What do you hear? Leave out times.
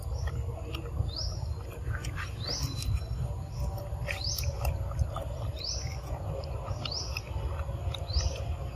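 A bird calling over and over.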